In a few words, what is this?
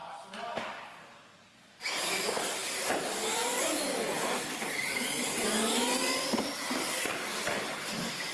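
RC truck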